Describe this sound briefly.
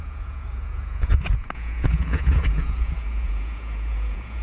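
Sport-fishing boat under way: engine drone and rushing water.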